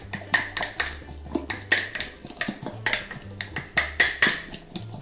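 A utensil clinking and scraping against the jar as a thick flour-and-water poolish is stirred: repeated sharp knocks, several a second and unevenly spaced.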